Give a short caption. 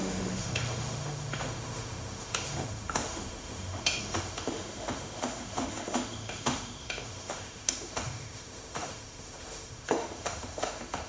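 Spatula stirring thick chili sambal in a stainless steel pot, with repeated short knocks and scrapes against the pot and a low sizzle of the paste cooking.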